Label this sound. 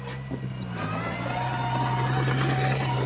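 bulldozer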